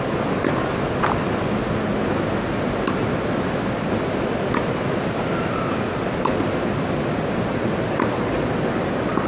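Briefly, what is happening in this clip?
Tennis ball struck back and forth with rackets in a rally.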